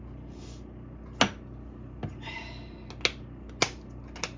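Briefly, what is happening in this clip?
A table knife clicking and scraping against a cutting board as cubed butter is pushed about.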